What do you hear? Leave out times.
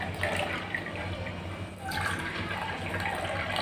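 Hot masala chai poured in a thin stream through a plastic tea strainer into a ceramic cup, splashing as the cup fills.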